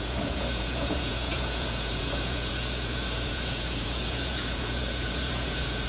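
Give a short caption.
Kitchen tap running steadily off-camera, filling a roaster pan with water.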